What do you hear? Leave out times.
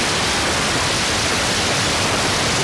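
Heavy wind buffeting the microphone over the rush of water and the running of a Mercury Pro Max 300 outboard on a powerboat at speed.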